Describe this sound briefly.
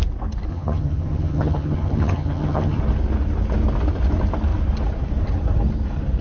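A car driving down a rough gravel road, heard from inside the cabin. There is a steady low rumble of tyres and engine, with frequent small knocks and clicks from stones under the car.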